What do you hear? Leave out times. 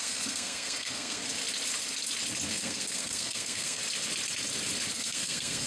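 Heavy rain falling in woodland, many drops ticking over a steady hiss, with rolling thunder underneath.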